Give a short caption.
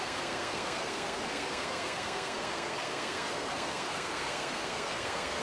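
F/A-18 fighter's twin jet engines running on a carrier catapult with a high whine.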